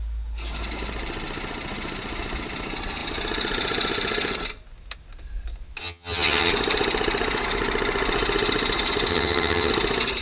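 Four-wheeler's electric starter cranking the engine in two bursts of about four seconds each, with a short pause between. The engine does not catch, as the ATV has run out of gas.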